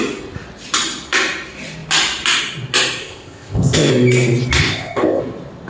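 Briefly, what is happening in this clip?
About a dozen sharp knocks at irregular spacing, each ringing out briefly in a bare, echoing room.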